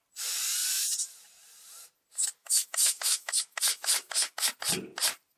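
Cordless drill driving a screw through a metal curtain-rod bracket into the wall: one steady run of about a second, then about a dozen short bursts, roughly four a second, as the screw is snugged down.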